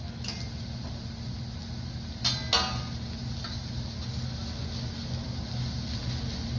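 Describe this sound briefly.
Fried rice sizzling on a steel teppanyaki griddle while metal spatulas scrape and tap on the hot surface.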